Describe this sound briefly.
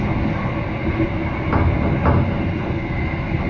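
A train running along the track: a steady rumble of wheels on rail with a low hum, broken by occasional sharp clicks and knocks.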